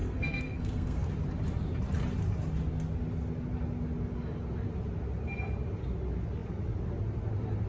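Scania K230UB city bus heard from inside the cabin while driving: its five-cylinder diesel engine and drivetrain running steadily with road noise, the engine tone dropping away about five seconds in as the bus eases off. Two brief high squeaks sound, one near the start and one about five and a half seconds in.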